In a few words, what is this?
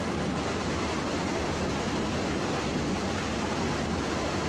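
hiss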